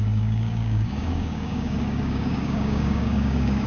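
Car engine idling: a steady low hum that shifts to a lower, rougher note about a second in.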